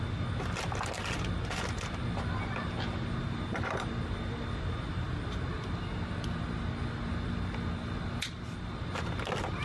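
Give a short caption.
Plastic Hot Wheels track pieces being handled: scattered clicks and clatters, a few of them sharp, over a steady low hum.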